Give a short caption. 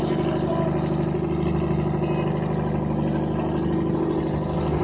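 Nissan Skyline R32's engine idling steadily through its exhaust.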